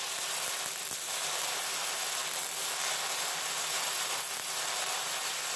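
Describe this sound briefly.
MIG welding arc crackling steadily as one long, continuous bead is laid on a steel I-beam.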